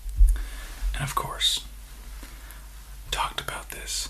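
A man whispering softly in short phrases, with one low thump about half a second in.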